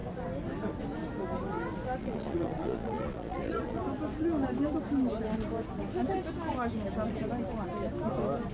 l'isle sur la sorgue, quai rouge de l' isle, market - l'isle sur la sorgue, quai rouge de l'isle, market
On the weekly market at L'Isle Sur la Sorgue nearby one of the Sorgue river channels. Market stands and vistors passing by on the narrow road.
international village scapes - topographic field recordings and social ambiences